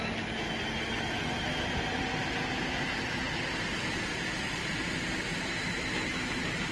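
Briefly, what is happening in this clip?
Heavy-haul convoy running slowly: a truck's diesel engine and the multi-axle Goldhofer modular trailer's machinery making a steady low rumble, with a faint whine that slowly rises in pitch.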